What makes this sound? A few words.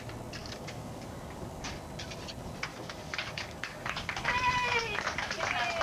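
people cheering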